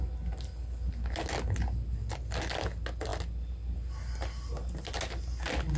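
Several short rustles and light clicks of hands handling things, spread unevenly through, over a low steady hum.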